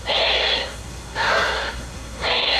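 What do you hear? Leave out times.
Battat schnoodle plush puppy toy playing a recorded dog breathing sound through its small speaker.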